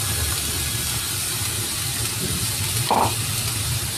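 Food sizzling in a frying pan as raw corn kernels are added to shredded chicken and garlic in butter and stirred with a wooden spoon: a steady hiss over medium heat, with one brief knock about three seconds in.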